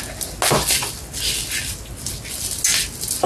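Taped gift wrapping being handled, with a few sharp crackles, then near the end a short screech of adhesive tape being peeled off.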